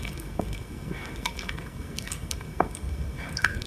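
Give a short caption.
Feet moving and rubbing together in a basin of water: faint, irregular small splashes, drips and wet squishes.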